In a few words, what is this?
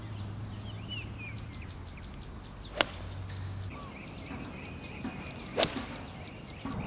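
golf club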